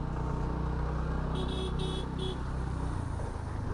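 Scooter engine running steadily at low speed in slow traffic, with a vehicle horn beeping three short times about one and a half seconds in.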